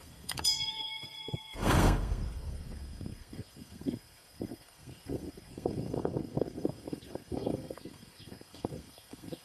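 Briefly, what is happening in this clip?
Footsteps of hikers walking up a dirt mountain trail.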